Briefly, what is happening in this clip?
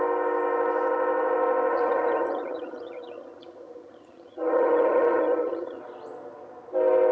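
Air horn of an approaching CSX freight locomotive sounding the grade-crossing signal: two long blasts, a short one.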